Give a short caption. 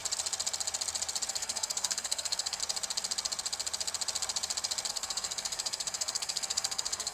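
Super 8 film projector running, a rapid steady mechanical clatter.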